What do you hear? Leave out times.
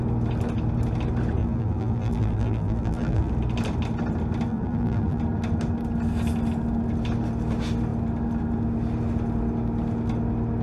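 Dennis Trident double-decker bus on the move, heard from on board: a steady engine and driveline hum with a constant whine, and the rattle of the bus's body and fittings.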